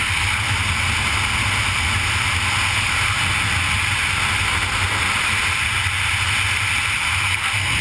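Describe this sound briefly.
Loud, steady rush of freefall wind blasting over a helmet-mounted camera's microphone as the skydiver falls through the air.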